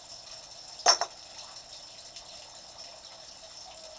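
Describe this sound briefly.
Steady running water from a backyard pond, with a few sharp knocks of handling over it.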